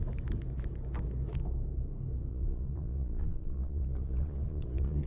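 Fishing boat's engine running with a steady low drone, with short clicks and knocks scattered over it.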